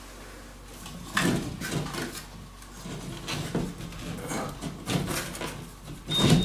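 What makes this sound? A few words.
light fixture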